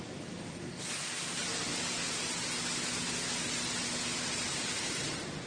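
Factory machinery of a pet food production line running with a steady hum. A loud, even hiss starts abruptly about half a second in and cuts off suddenly about four seconds later.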